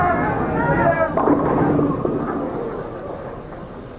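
A bowling ball rolls down a wooden lane with a low rumble and crashes into the pins about one and a half seconds in; the clatter fades over the next two seconds, and the shot leaves the 4 pin standing. Over the roll, a voice calls out at the ball.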